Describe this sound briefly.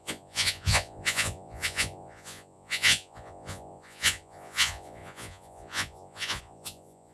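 Slime being pulled from a plastic tray and pressed by hand: irregular crunchy clicks and crackles that come in short clusters.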